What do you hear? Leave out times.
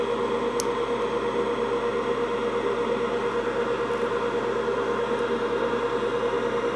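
Steady whir and hum of a hot-air rework station's blower.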